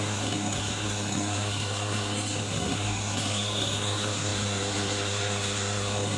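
Petrol brush cutter's small engine running loud and steady at one speed while cutting weeds.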